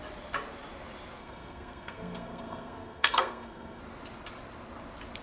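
Small metal clicks and taps as an FSA K-Force WE rear derailleur is fitted to a bicycle frame's derailleur hanger with a hex key. The loudest is a quick double click about three seconds in, with a lighter click before it and faint ticks after.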